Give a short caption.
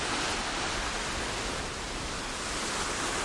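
Ocean surf on a sandy beach.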